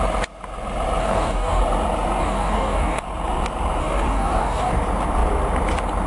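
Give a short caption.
Vehicle engines and traffic, broken by a few abrupt cuts.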